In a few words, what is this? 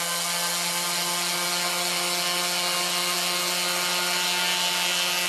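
orbital sander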